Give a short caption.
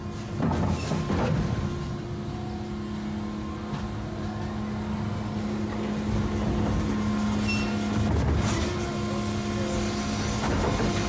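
Electric Mack LR garbage truck with a New Way Sidewinder automated side-loader body.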